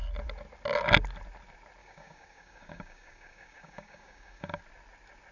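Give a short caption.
Goliath groupers bumping an underwater GoPro housing while trying to eat it.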